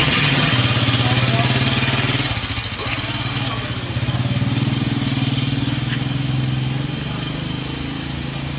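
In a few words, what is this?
engine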